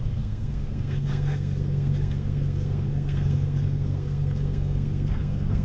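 The Elan 450 sailing yacht's inboard diesel engine idling steadily while the boat is held at the pontoon.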